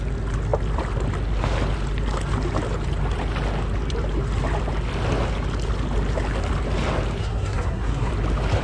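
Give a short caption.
Wind rumbling steadily on the microphone.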